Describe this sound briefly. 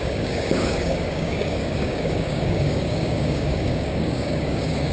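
1/8-scale electric RC off-road buggies running on the track: a steady noise of motors and tyres.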